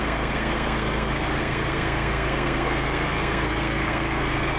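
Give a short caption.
Small gasoline engine of a Woodland Mills portable bandsaw sawmill running steadily.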